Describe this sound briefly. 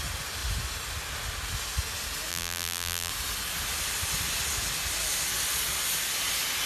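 Steam locomotive 56548 hissing steadily with escaping steam as it creeps forward.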